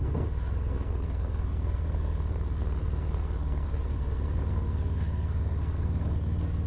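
Harley-Davidson Softail Fat Bob's V-twin engine running steadily under way, with wind rushing past.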